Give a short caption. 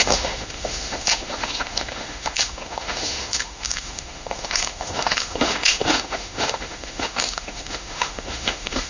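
Close-up eating sounds: chewing and mouth clicks as rice, moong dal and egg omelette are eaten by hand, with fingers mixing rice on a steel plate. Irregular sharp clicks throughout, a few of them louder.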